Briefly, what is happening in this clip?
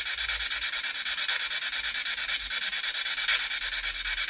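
SB7 spirit box sweeping through radio stations: steady static chopped into rapid, even pulses, with no voice coming through.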